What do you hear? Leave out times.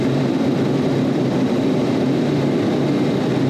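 Steady, loud hum of a commercial refrigeration rack's running semi-hermetic compressors and condenser fans, unchanging throughout. The compressor under test is running with almost no oil pressure differential.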